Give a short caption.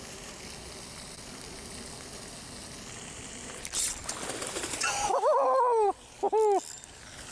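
Steady outdoor background noise.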